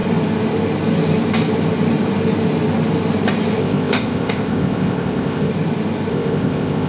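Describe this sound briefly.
Steady drone of kitchen equipment, with a few sharp knocks of a cooking utensil against a pot.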